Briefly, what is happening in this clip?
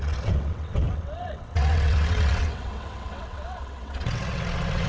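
Tractor's diesel engine running under load as its front loader blade pushes loose soil.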